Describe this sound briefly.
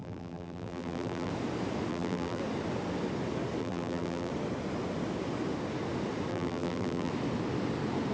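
Muddy floodwater rushing over a low road, a continuous noise of churning water. It eases off gradually.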